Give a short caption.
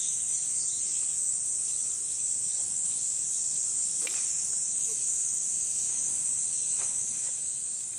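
Steady high-pitched drone of summer cicadas.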